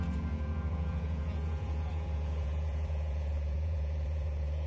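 Engine of the construction machinery on site idling steadily, an even low drone.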